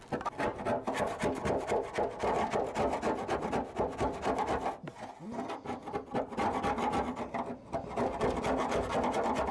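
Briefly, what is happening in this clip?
A flat-bladed scraper rasping old coating and rust off the inner steel panel of a car door, in quick continuous strokes of blade on metal.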